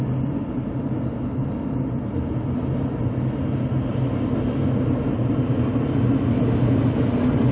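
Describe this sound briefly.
Electric locomotive hauling a Mugunghwa passenger train past: a steady rumble of wheels on rail with a low hum.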